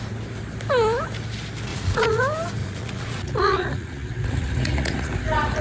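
A cat meowing repeatedly: about five short meows a second or so apart, each bending in pitch, the last one longer and steadier.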